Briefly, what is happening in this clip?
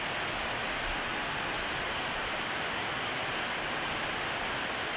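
Steady rain falling on corrugated metal roofing, an even hiss with no single drops standing out.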